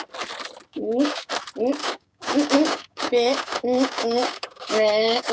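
Latex twisting balloons squeaking and rubbing against each other as they are stretched and twisted: a string of short squeaks, then a longer, steadier squeak near the end.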